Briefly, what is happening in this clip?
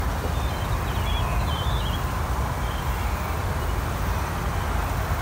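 Steady wind noise rumbling across the microphones in an open rapeseed field.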